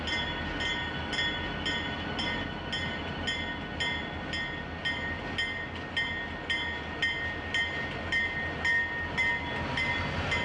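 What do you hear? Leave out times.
CSX diesel freight locomotives approach and come alongside, their engines running with a steady rumble that grows louder throughout.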